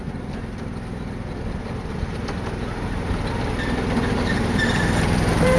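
Miniature railway train running past on small-gauge track: wheels rumbling on the rails, growing louder as the locomotive and carriages come by.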